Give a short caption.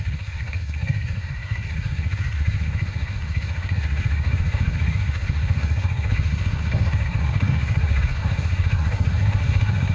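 Power tiller's diesel engine running steadily, growing gradually louder as the machine drives closer.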